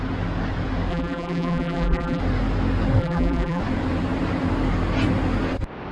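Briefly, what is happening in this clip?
Steady hum and hiss of workshop room noise.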